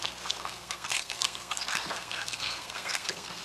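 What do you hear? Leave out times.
Popcorn being chewed close up.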